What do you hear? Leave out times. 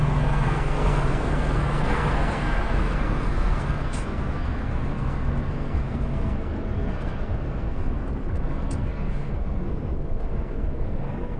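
Street traffic.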